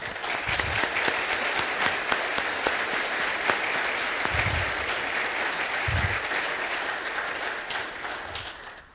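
Audience applauding in a large hall, starting just after the start and dying away near the end, with a few dull low thumps under the clapping.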